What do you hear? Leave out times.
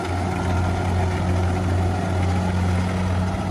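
Tracked rice combine harvester running while it cuts and threshes rice.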